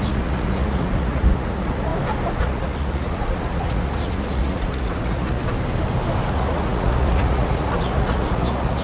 坂里村, Beigan Township - Chicken sounds
Chicken sounds
Zoom H6+Rode NT4
馬祖列島 (Lienchiang), 福建省, Mainland - Taiwan Border, 15 October 2014